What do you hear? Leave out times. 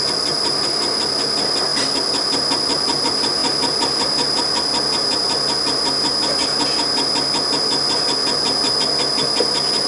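Bridgeport milling machine running a boring head, its boring bar plunge-cutting a valve relief pocket into a Predator 212 Hemi aluminium piston.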